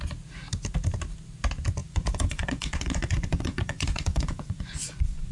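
Typing on a computer keyboard: a quick run of key clicks entering a short SQL query, ending with one louder key strike near the end.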